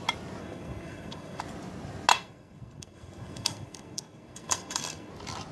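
Scattered sharp clicks and clinks of steel gears and shafts being pressed by hand into their seats in the aluminium crankcase half of a Honda CD-70 engine's gearbox, the loudest about two seconds in.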